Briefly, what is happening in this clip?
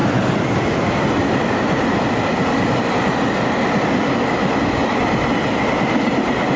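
Utsunomiya Line train running through the station: a loud, steady rumble of steel wheels on the rails with a clickety-clack over the rail joints and a faint high wheel squeal.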